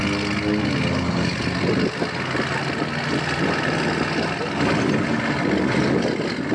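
Mercedes-AMG GT supercar's V8 engine idling loudly and unevenly.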